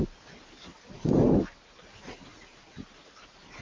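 A near-quiet pause in a talk, broken by one brief faint voice sound about one and a half seconds in.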